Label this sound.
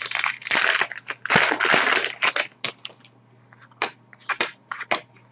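card pack wrapper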